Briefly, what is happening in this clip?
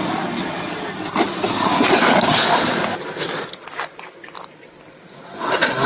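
Off-road tyres crunching and scraping over rocks and dry leaves on a trail, in two stretches with a quieter gap between.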